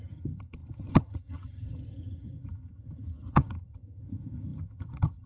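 Fingers picking at the sealing tape on a cardboard toy-train box: faint scratching and handling noise with scattered small taps, and two sharp clicks, about a second in and again about three and a half seconds in.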